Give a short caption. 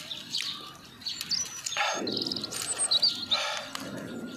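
Small birds chirping in the background, with a few brief rustling, tearing sounds as a whole grilled chicken is pulled apart by hand.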